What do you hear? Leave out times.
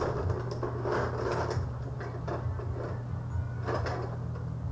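Rod hockey table in play: irregular plastic clicks and clacks as the rods are pushed and spun and the players and puck knock against each other and the boards.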